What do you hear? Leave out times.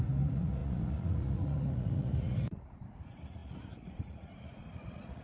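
Traxxas TRX-4 RC crawler's electric motor and gearbox whining faintly as it tows a trailer across grass.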